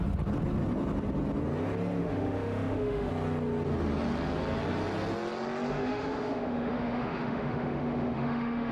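Stock race car engine running hard at speed, its pitch rising and falling through the first half, then holding steadier and sounding duller from about six seconds in.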